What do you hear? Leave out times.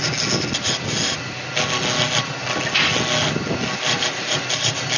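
A tool scraping and cutting into hardwood with an uneven rasping noise.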